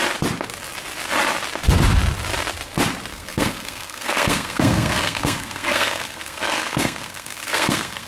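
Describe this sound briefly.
Fireworks display.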